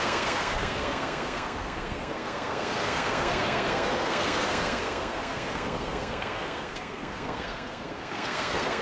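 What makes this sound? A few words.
ocean waves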